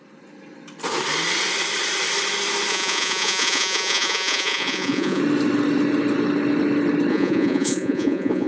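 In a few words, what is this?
blender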